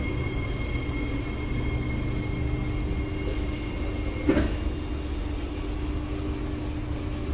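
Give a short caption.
SMRT C751B metro car heard from inside as it comes to a stop at a platform.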